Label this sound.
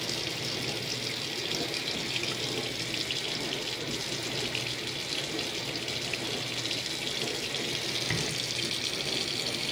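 faucet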